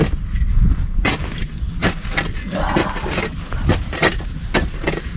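A long-handled hand tool digging and prodding at soil and stones in the bottom of a pit: a dozen or so irregular sharp knocks and scrapes, the loudest near the end.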